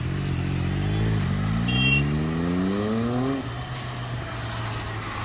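Triumph Daytona sport bike with an Arrow slip-on exhaust accelerating away, its engine note climbing in pitch, dipping briefly at a gear change, then climbing again before falling away near three and a half seconds in to a steady low hum over traffic noise.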